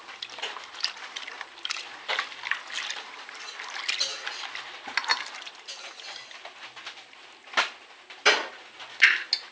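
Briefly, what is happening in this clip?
Soaked soybeans being rubbed and scooped by hand in water in a metal pot.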